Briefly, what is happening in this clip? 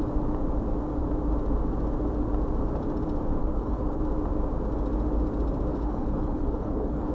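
Interior road and engine noise of a car driving at steady speed, a constant low hum and rumble with a steady tone running through it.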